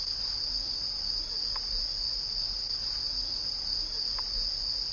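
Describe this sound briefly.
Steady, high-pitched insect drone.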